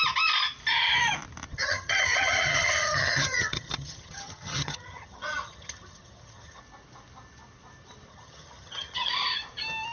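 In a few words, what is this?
rooster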